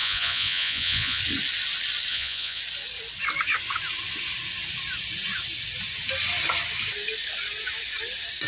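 Potato chunks frying in hot oil in a kadai: a steady sizzle, with a metal spatula stirring them. A few light clicks and taps come later on.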